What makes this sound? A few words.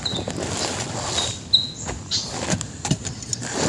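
birds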